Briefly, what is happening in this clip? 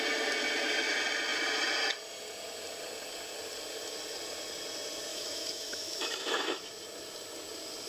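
Water noise recorded underwater by a diver's camera.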